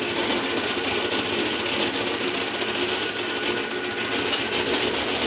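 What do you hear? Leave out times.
Geared, electric-motor chaff cutter running steadily while chopping green fodder, its blades giving a fast, even clatter over the hum of the drive.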